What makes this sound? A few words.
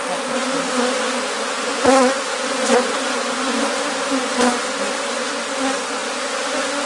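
bee swarm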